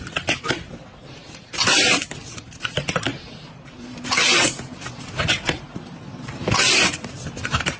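Small balloons being inflated with a balloon inflator nozzle: short hisses of air about every two and a half seconds, with small clicks and the rubbing of latex and tool between them.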